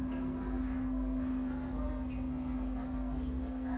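A steady machine hum holding one constant pitch, with a low rumble beneath it and indistinct voices in the room.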